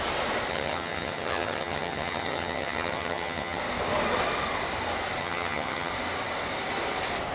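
Steady hiss of machinery on a robotic car-body welding line, with a faint high whine under it. The hiss cuts off suddenly near the end.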